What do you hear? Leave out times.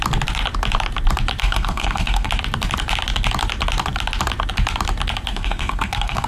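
Fast, continuous typing on a stacked acrylic Alice-layout mechanical keyboard with lubed FEI Matcha switches and GMK doubleshot ABS keycaps: a dense stream of keystroke clacks.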